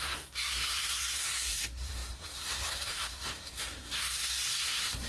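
A rag wiped by a gloved hand along an oily lathe bedway: soft rubbing, with two longer strokes of about a second each and a few shorter rubs between.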